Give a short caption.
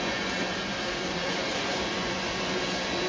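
Freight cars of a long manifest train rolling past at a grade crossing, wheels clacking steadily over the rail joints. Crossing bells ring over it as steady tones.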